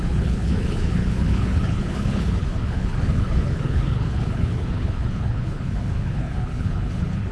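Busy street traffic: a steady, low rumble of passing cars and motorbikes.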